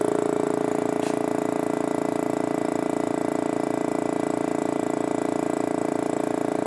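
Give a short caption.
KNF UN820.3 oil-free dual diaphragm vacuum pump running steadily, a constant hum with a fast, even pulse, as it pumps down a vacuum oven chamber.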